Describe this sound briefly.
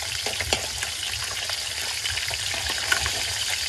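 Beef brain pieces deep-frying in hot oil in a large metal pan: a steady sizzle and crackle, its level stepping up and down a few times, with a few light clicks.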